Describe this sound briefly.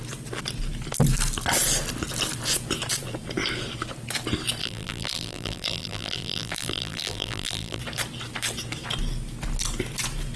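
Close-miked eating: biting, chewing and crunching through fried samosa and dhokla, with many small wet mouth clicks.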